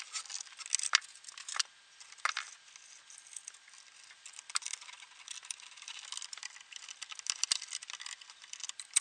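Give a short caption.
Hands working on a Hagström 26 tube amplifier's metal chassis and wiring: irregular clicks, taps and light rattles, with a few sharper clicks standing out.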